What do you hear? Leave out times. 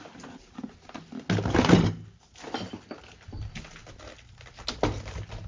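Scattered knocks and clatter of hard objects being handled.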